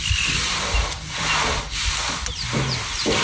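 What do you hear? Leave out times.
Baby elephant feeding on a leafy branch: irregular rustling of leaves and crunching of twigs as it strips and chews them, faint and coming and going.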